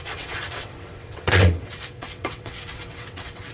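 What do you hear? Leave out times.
Shoe-repair bench handling sounds.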